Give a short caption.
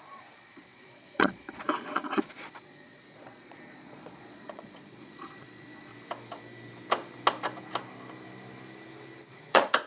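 Sharp metallic clicks and knocks of a hand tool against the bolts of a new steering gearbox as it is fastened in place. They come in irregular groups.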